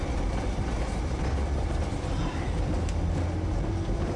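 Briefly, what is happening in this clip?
Tatra tram running along the tracks, heard from inside.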